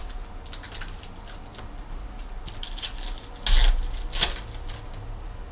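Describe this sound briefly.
Foil trading-card packs being torn open one after another.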